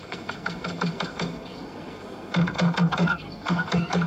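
Knuckles knocking on a door: a run of light, quick taps, then two louder rounds of knocking in the second half.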